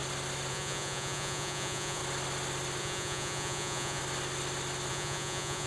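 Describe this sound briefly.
1930 Atlas Diesel type C2DKV monoblock compressor running at a steady, even speed after its complete overhaul.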